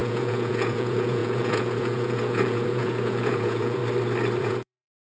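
A 10-inch Sheldon metal lathe running steadily under power, its motor and gear train humming with faint ticks, then cutting off suddenly about four and a half seconds in.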